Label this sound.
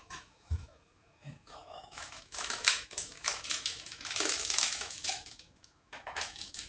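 packaging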